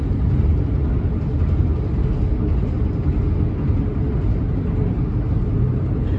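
Steady low rumble of a large, near-empty airport terminal's background noise, with no distinct events.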